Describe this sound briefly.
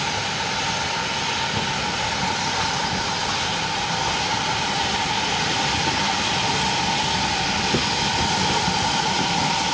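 Two steam tank locomotives double-heading a passenger train as it approaches and passes.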